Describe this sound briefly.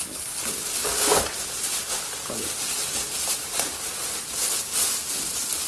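Loose garden dirt pouring and sliding out of a bag into a plastic planter: a steady gritty hiss with crackly rustling of the bag.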